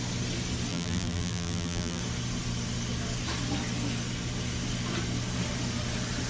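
Steady low hum with an even hiss over it, unchanging throughout, with a few faint knocks.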